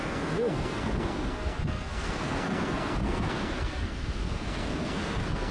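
Wind buffeting the microphone in low gusts over a steady rush of waves breaking on the shore.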